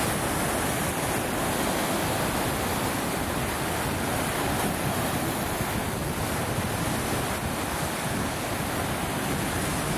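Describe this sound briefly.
Lake Superior waves breaking and washing over a low shoreline rock, a steady surf wash with wind blowing on the microphone.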